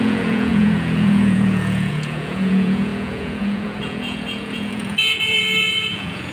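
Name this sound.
street traffic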